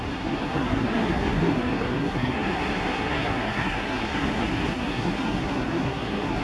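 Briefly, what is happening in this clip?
Sea surf washing in and breaking around rocks on a beach, a continuous rush that swells and eases several times, with wind buffeting the microphone.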